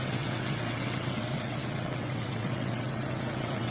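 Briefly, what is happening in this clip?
Gas-engine snowblower running steadily while throwing snow: a constant, unchanging engine drone with a strong low hum.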